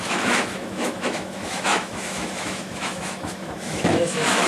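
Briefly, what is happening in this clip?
Cardboard box and foam packing inserts being handled while a computer is unpacked: irregular rustling, scraping and light knocks throughout.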